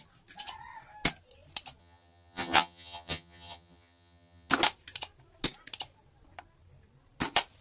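Sharp, irregular clicks and knocks of tools and hands on a TV circuit board during soldering work. A short pitched call, like a bird, is heard twice in the background: about half a second in and near the end.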